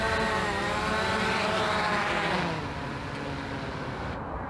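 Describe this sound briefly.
DJI Mavic Air 2 quadcopter's propellers buzzing as it hovers and sets down on its landing pad.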